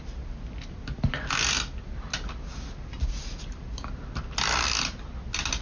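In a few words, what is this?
tape runner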